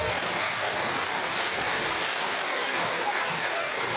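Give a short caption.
A group of young children clapping their hands together with their coach.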